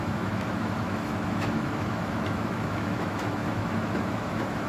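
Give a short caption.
Steady mechanical hum of rooftop HVAC machinery running, with a few faint clicks scattered through it.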